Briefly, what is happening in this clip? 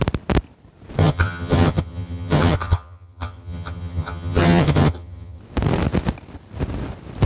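A person biting and chewing a hard lump of chalk close to a clip-on microphone.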